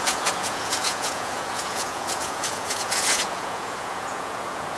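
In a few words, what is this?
air rifle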